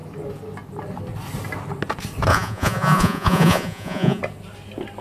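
Handling noise from a phone being picked up: a sharp knock about halfway through, then a second or so of rubbing and bumping against the microphone.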